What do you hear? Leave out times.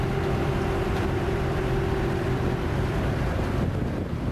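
Minibus engine and road noise heard from inside the moving cabin.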